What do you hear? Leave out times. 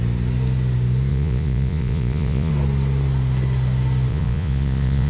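Can-Am side-by-side's turbocharged three-cylinder engine running at low revs as it crawls up a rocky trail, its pitch rising and falling with the throttle.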